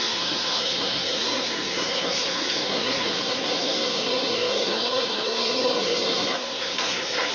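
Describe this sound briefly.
Factory machinery running.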